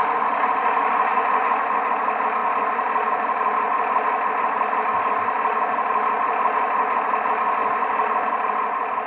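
Idling engine sound from an RC snow groomer's sound module, played through a small loudspeaker: steady, then fading out near the end.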